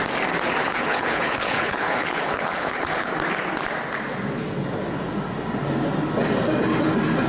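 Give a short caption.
Vintage film countdown leader played over a hall's loudspeakers: a crackling, rattling old-projector clatter.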